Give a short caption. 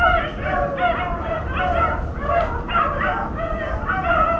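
A pack of beagles baying in chase, many voices overlapping without a break: the hounds are running a swamp rabbit's track.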